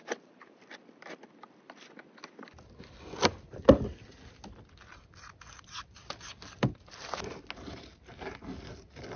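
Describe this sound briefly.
Fillet knife working through a whitefish fillet on a plastic cooler lid: faint, irregular short scrapes and soft tearing as the flesh is cut away from the skin.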